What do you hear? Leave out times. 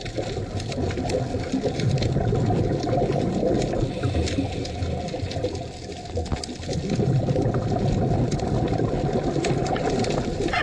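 Scuba regulator breathing heard underwater.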